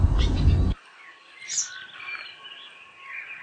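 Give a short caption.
Welcome swallows giving repeated short, high twittering chirps, scolding calls of disapproval at someone coming close to their nest.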